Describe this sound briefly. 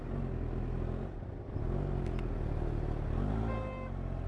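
Kawasaki Ninja H2's supercharged inline-four engine running at low speed, with short throttle blips.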